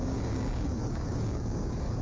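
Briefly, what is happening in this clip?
Loud, steady rumble of jet airliner cabin noise.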